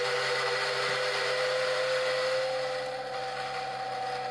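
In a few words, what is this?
coffee grinder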